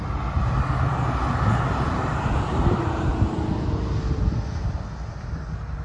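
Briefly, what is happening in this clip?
Several cars passing one after another at speed on a race track. Each engine note falls in pitch as it goes by.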